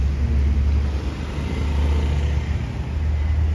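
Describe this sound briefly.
Steady low rumble of road traffic and motor scooter engines.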